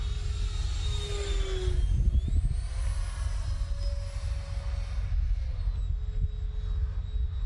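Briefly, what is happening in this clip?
The 80mm electric ducted fan of a Freewing JAS-39 Gripen RC jet whining in flight overhead.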